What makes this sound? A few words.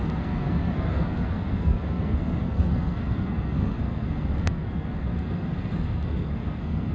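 car interior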